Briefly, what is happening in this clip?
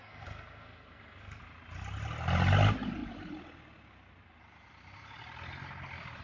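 Farm tractor engines running and being driven.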